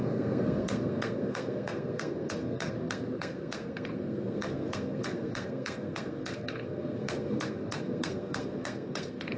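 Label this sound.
blacksmith hammer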